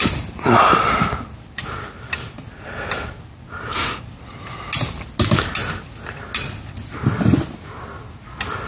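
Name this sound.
hand winch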